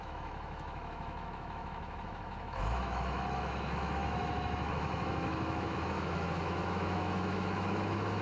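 Heavy vehicle engine sound running steadily with a low hum, getting louder about two and a half seconds in.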